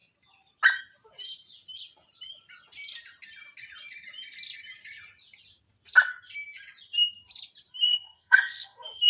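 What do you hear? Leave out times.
Grey francolin calling: scattered short chirps.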